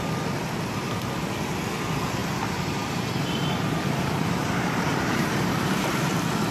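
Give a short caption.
Slow, dense street traffic: many motorcycle and car engines running close by.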